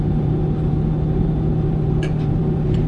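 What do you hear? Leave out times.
A few light clinks and taps of a spoon and fingers on a plate while filling is spooned onto a masa tortilla and the tortilla is folded by hand.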